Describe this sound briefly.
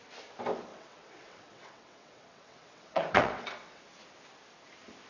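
An interior sliding door being handled.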